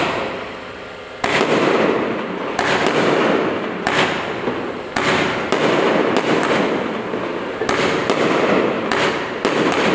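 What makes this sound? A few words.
firework cake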